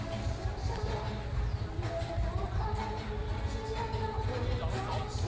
Legislature, Taipei - Protest party
Protest party, A young soldier deaths, Zoom H4n+ Soundman OKM II
中正區 (Zhongzheng), 台北市 (Taipei City), 中華民國